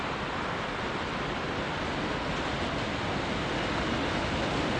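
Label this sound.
train and traffic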